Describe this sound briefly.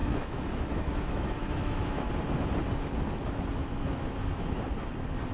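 Yamaha YZF-R6 sport bike's inline-four engine running at steady high revs under loud wind and road rush.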